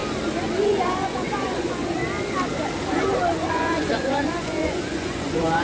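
Mostly speech: scattered voices of people talking at a pool over a steady rushing background noise.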